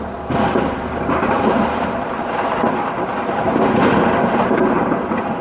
Rijeka, Croatia, Fireworks - 2014 Fireworks
31 December 2013, 23:50